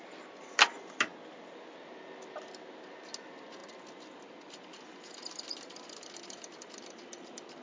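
Ratchet wrench with socket tightening a brass engine temperature sensor into the engine: two sharp metal clinks about a second in, then a run of quick light ratchet clicks through the middle and later part.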